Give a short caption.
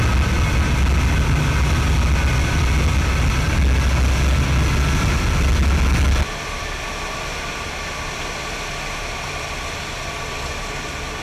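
A fast boat's engines running hard under way, a deep rumble with a steady whine over it, mixed with the rush of churning wake water.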